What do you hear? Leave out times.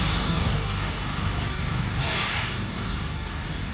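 Street traffic running past.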